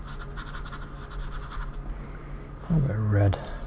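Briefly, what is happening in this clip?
Flat paintbrush dabbing and scrubbing acrylic paint onto the painting surface, a dry, scratchy sound in short, irregular strokes.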